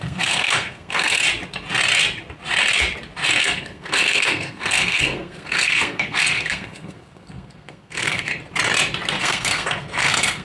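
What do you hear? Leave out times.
Dry clay cracking and crumbling.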